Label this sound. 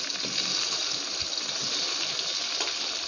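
frying oil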